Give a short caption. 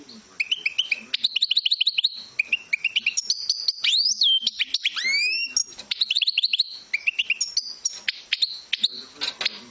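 European goldfinch singing: long runs of fast, high twittering trills.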